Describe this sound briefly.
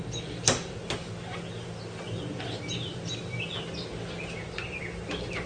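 Hands tapping a plastic high chair tray.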